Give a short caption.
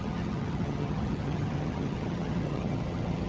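Steady low drone of a city bus heard from inside the passenger cabin: engine and running noise that stays even throughout.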